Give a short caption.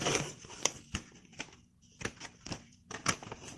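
Vinyl record and its sleeve being handled: uneven rustling of the sleeve with a string of small clicks and knocks.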